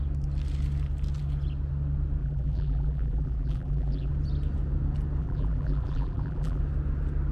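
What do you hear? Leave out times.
Walking ambience: footsteps on stone paving over a steady low rumble, with scattered short high chirps and ticks.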